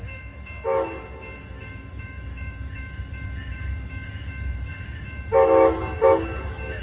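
Amtrak GE P42 diesel locomotive running, with a low engine rumble and a bell dinging about three times a second. A horn chord sounds in a short toot about half a second in, then near the end a longer blast followed by quick short blasts.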